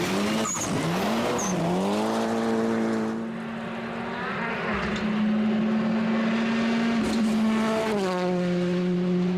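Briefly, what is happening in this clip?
Several rally cars driven hard on gravel stages in turn, a Mitsubishi Lancer Evolution first.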